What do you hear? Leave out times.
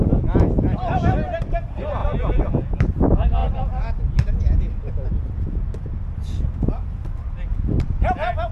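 Outdoor volleyball rally: players' shouted calls come and go across the court.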